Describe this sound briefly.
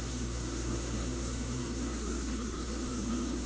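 A 2004 Yamaha R6's inline-four engine idles steadily just after being started, running on fresh oil so the oil can circulate before the level is rechecked.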